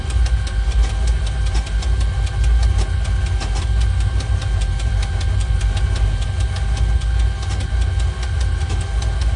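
Caravelle III flight simulator's engine and takeoff-roll sound at full takeoff power during the ground run: a steady deep rumble with a thin steady whine above it and a fast rattle of clicks.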